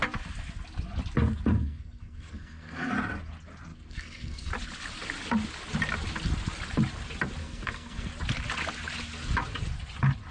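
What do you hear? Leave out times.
Bluegills taken by hand from a bucket of water and set down on wooden dock boards: water splashing and dripping in the bucket, with many short wet slaps and knocks as the fish land on the deck.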